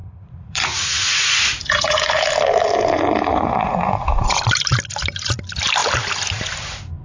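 A can of Guinness Draught stout cracked open with a short hiss about a second in, then the stout poured into a glass, the pouring tone sliding down as it runs, followed by scattered drips and fizzing clicks.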